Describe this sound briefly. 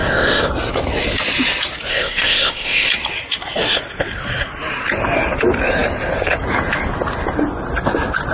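Close-up mouth sounds of a person eating cooked chicken heads and rice by hand.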